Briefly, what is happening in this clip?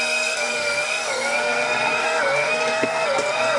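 Electric kitchen mixer running with a dough hook, kneading sourdough bread dough.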